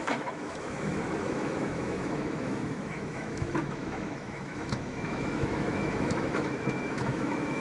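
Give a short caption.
Diesel engine of an MST M542 backhoe loader running under working load.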